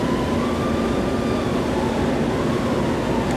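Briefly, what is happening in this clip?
Steady machinery and ventilation hum of a workshop.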